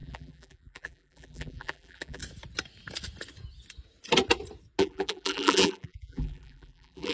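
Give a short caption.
Farrier's hand tools working on a horse's shod hoof to take the horseshoe off.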